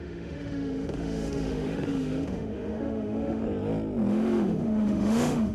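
A 4x4's engine revving hard as it climbs a sand dune, its pitch rising and falling with the throttle and getting louder as it goes. A brief rushing hiss comes about five seconds in, and the engine drops out for a moment near the end before coming back louder.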